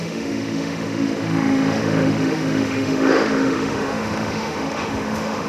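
A motor vehicle's engine running as it passes, growing louder toward the middle and then fading.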